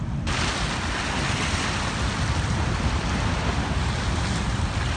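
Choppy bay water washing and splashing against a stone seawall, with wind buffeting the microphone as a low rumble. The hiss of the water comes in suddenly about half a second in.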